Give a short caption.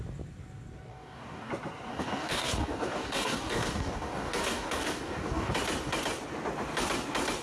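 Steel wheels of a JR 205 Series electric commuter train clattering over a bolted rail joint.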